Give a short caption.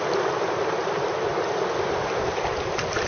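Rushing white-water river rapids: a steady, dense wash of water that swells louder now and then.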